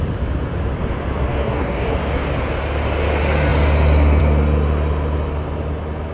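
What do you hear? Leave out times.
Wind rushing over a camera mounted on a moving bicycle.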